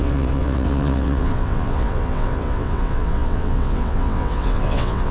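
Fishing boat's engine running steadily, a low drone whose note changes slightly about one and a half seconds in. A few light clicks near the end.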